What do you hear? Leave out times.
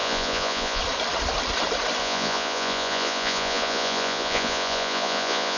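Stream water running steadily.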